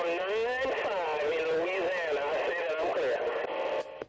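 A man's voice heard through a CB radio's speaker, another station transmitting on channel 19 (27.185 MHz), with narrow radio-band sound. The transmission cuts off suddenly at the end.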